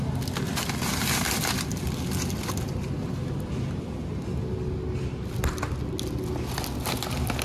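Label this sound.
plastic bag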